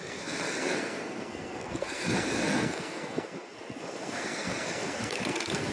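Lake Erie waves washing onto a rocky beach, the rush swelling and falling about three times, with wind buffeting the microphone. A couple of sharp clicks come about five seconds in.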